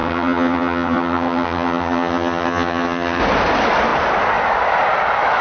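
LMS Princess Coronation class steam locomotive 6233 Duchess of Sutherland running through at speed with its train, a loud, steady rush of wheels on rail. The sound shifts about three and a half seconds in as the coaches go by.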